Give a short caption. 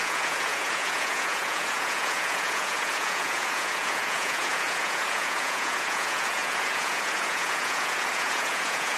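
Large audience applauding: a dense, even wash of clapping at a steady level, with no cheering or whistling.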